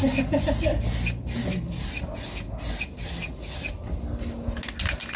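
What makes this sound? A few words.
spray can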